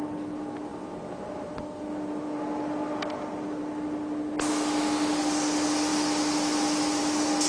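Steady machine hum of a running EVA sheet extrusion line, with one constant tone. About four and a half seconds in there is a sharp click, after which a louder hiss joins and the sound gets louder, with a couple of brief hissing spurts near the end.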